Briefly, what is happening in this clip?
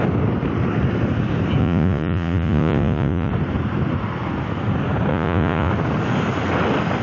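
Steady wind rush over the microphone of a moving motorbike, with the bike's engine and road noise underneath.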